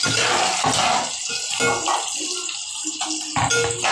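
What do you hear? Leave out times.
Chopped onions and green chilli sizzling in hot oil in an aluminium pot, stirred with a spoon that clicks and scrapes against the pot.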